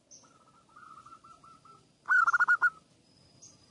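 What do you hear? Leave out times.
Zebra doves (perkutut) cooing: short phrases of quick staccato coos, repeated with pauses.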